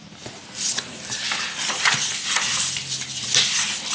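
Sheets of paper rustling as they are handled and shifted on a desk, with one sharp click about three and a half seconds in.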